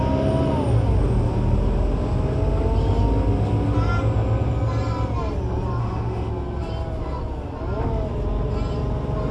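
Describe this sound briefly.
Solaris Urbino 18 IV articulated city bus with a DAF diesel engine and Voith Diwa 6 automatic gearbox, running under way. Its engine and drivetrain note rises and falls several times as the bus speeds up, shifts and slows.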